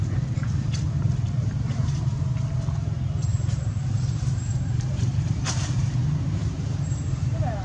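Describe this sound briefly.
A steady low rumble, like distant traffic or background murmur.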